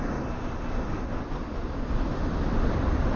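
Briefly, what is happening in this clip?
Steady low rumble of wind on the microphone and tyre noise from an electric bike rolling on rain-wet asphalt.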